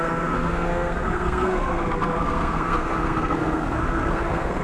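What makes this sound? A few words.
kart engine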